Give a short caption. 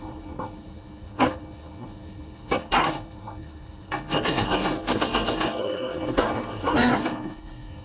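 1977 Gottlieb Jungle Queen electromechanical pinball machine in play: runs of rapid clicks and knocks from its relays, score reels and playfield coils, with its scoring chimes ringing out briefly over several of the runs.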